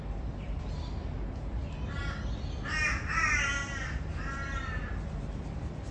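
Crow cawing, three calls in quick succession a couple of seconds in, over a steady low background rumble.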